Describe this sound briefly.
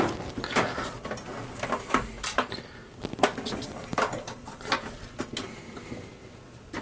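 Hands handling the wire harness and plastic connectors on a dryer's control console.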